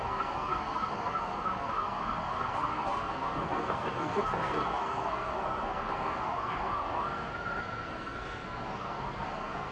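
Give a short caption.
Emergency vehicle siren in a fast yelp.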